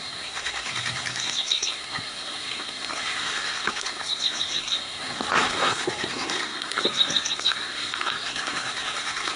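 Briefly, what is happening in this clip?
Outdoor natural ambience.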